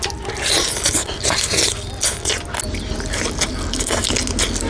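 Close-miked eating sounds: a person eating rice and curry by hand, with wet squishing of the food and chewing. It comes as an irregular run of sharp mouth clicks and smacks.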